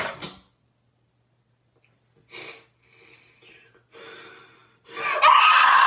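A young woman takes a few short, sharp breaths, then lets out a loud, raspy scream from about five seconds in.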